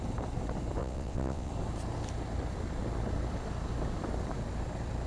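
1988 Heil heat pump outdoor unit running with a steady low hum from its compressor and fan. Its coil is iced solid because it never goes into defrost, which the owner believes is due to a faulty defrost control board.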